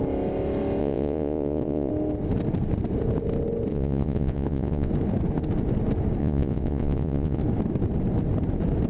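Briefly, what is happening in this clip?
A 2005 Ford GT's supercharged V8 running through rear-exit headers, heard from inside the cabin. It pulls hard.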